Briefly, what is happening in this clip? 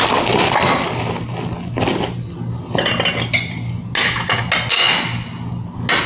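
Plastic packaging crinkling in bursts as it is pulled off newly unboxed ceramic plates, with the plates clinking against each other now and then.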